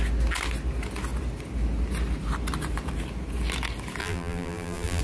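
A small cardboard box being handled and opened, with paper rustling: a few sharp clicks and crinkles, the loudest just under half a second in.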